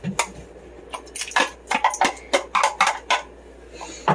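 Kitchen utensil clattering against a dish: a quick run of sharp clinks and knocks in the middle, then one more near the end, as leftover cooked chicken is scooped into the stew pot.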